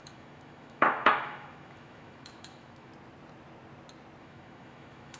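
Two sharp clinks in quick succession about a second in, each with a short ring: a glass honey jar set down on a stone countertop. A few faint small taps follow.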